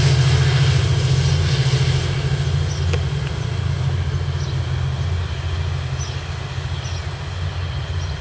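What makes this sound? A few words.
diesel locomotive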